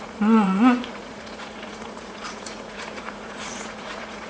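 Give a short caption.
Stew simmering and sizzling in an electric skillet, a steady bubbling hiss.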